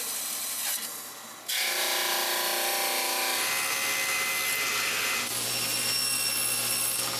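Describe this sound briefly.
Table saw running and cutting thermally modified ash, in several long stretches broken by short gaps.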